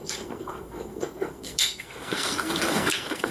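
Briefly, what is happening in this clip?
Close-miked eating: chewing braised kimchi whose cabbage is still crisp, with chopsticks and spoons clicking against ceramic bowls.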